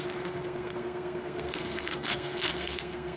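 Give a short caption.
Plastic bubble wrap crinkling and crackling as it is handled and unwrapped from around a squeeze tube.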